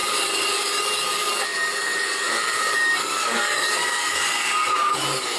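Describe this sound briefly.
Homemade CNC lathe turning a wooden chess rook, the cutter shaving the spinning workpiece. Over the cutting noise come steady whining tones that jump from pitch to pitch as the feed changes, with rising glides at times, from the machine's stepper motors.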